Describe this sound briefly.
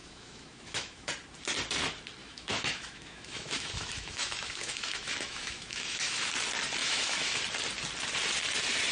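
Plastic shrink-wrap on a laptop box crackling as it is peeled off.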